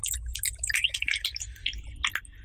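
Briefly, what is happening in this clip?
Close-miked cat chewing and licking soft minced chicken and egg: a fast run of wet smacking and clicking mouth sounds, broken by a few brief pauses.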